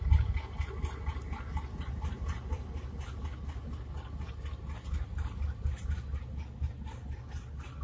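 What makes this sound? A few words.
passenger train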